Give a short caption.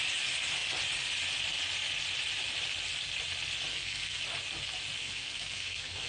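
Butter and oil sizzling steadily in a hot stainless steel skillet.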